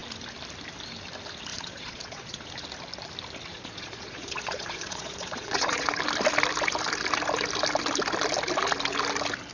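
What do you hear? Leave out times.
Water pouring from a pipe spout into a concrete trough, a steady trickle and splash, as a whole fish is rinsed under the stream.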